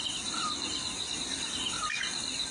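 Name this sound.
insects and birds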